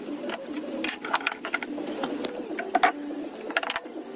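Small pieces of cut wood being handled and set down on a wooden workbench, making irregular sharp clicks and knocks, over a continuous low wavering drone.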